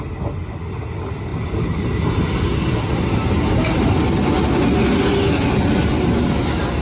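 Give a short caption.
Eastern Railway ICF-built EMU local train running past close by, its wheels rumbling and clattering on the rails with the odd sharp clank.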